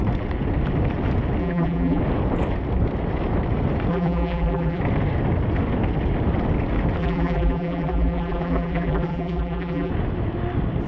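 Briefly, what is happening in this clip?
Wind buffeting the camera microphone over the rumble and rattle of a Trek Remedy 8 full-suspension mountain bike rolling fast along a dirt farm track.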